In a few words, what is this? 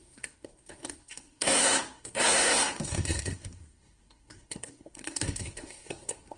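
food grinder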